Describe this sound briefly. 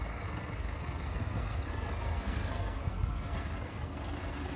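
Engines of a line of parked farm tractors and other vehicles idling, with a steady low running sound.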